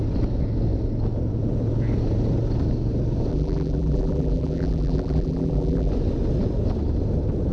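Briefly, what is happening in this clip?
Ducati Monster S2R 1000's air-cooled L-twin engine running at a steady pitch while riding, under heavy wind noise on the microphone.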